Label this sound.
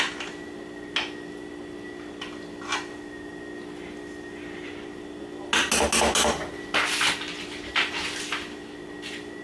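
spoon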